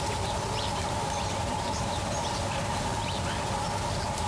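Rural outdoor ambience: scattered short bird chirps and quick rising and falling calls over a steady background hum.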